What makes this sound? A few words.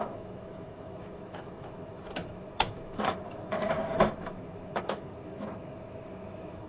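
printhead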